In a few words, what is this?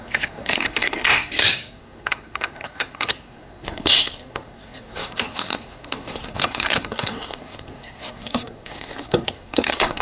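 figure handling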